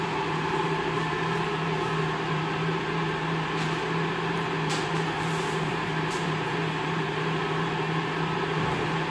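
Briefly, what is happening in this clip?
A steady machine hum runs throughout.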